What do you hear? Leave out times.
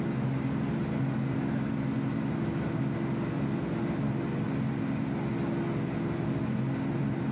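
Turbocharged drift car engine running under load on a chassis dyno, held at a steady pitch for most of the time.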